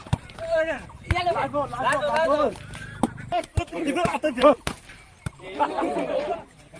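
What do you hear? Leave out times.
Men's voices shouting and calling out during an outdoor volleyball game, with sharp smacks of hands striking the volleyball scattered throughout.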